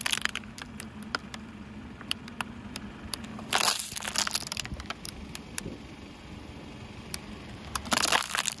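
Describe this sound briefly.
Car tyre crushing an empty, capped plastic water bottle.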